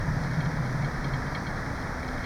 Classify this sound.
Soundscapes > Nature